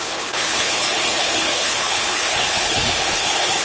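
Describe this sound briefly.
Festool track saw with its dust extraction running, ripping 5/8-inch cabinet plywood along a guide rail: a steady whir and hiss, with several sharp knocks.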